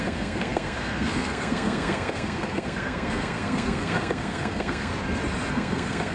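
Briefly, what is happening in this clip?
Container freight train wagons rolling past close by: a steady, loud rumble and clatter of steel wheels on the rails.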